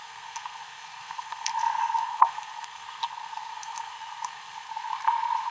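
Underwater sound picked up through a diver's camera housing: faint scattered clicks and two short soft hisses, with one sharp click about two seconds in.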